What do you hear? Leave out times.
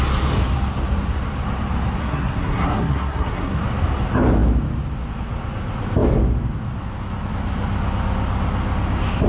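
Zetor 7245 tractor's four-cylinder diesel running steadily as a tipping trailer empties its load of wheat.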